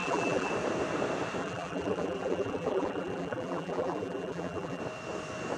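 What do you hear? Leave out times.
Embraer E170 regional jet's turbofan engines running with a steady high whine over a rushing roar.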